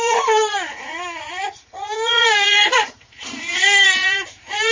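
A young child crying in four wailing cries, each about a second long, with short catches of breath between them.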